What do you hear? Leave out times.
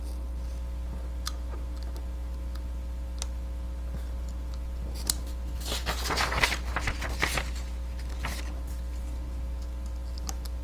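A craft knife and a paper template being worked over a cutting mat.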